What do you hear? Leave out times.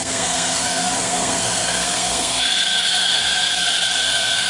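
CNC turning centre (lathe) cutting a metal bar under flood coolant, with several tools in the cut at once.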